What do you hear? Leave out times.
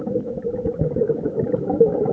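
Scuba regulator breathing heard underwater.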